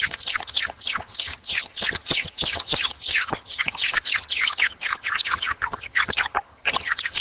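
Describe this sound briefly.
Close-up ASMR mouth sounds.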